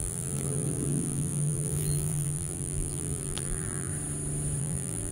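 Steady high-pitched trilling of insects such as crickets, over a low steady hum.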